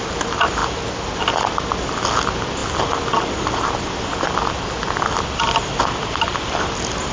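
Footsteps crunching on a gravel trail: irregular crunches and clicks over a faint steady background.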